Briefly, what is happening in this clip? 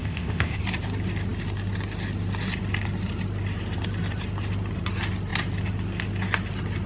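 Soft rustling and scraping of a thin yufka pastry sheet being folded and rolled by hand around a potato filling on a wooden cutting board, over a steady low hum.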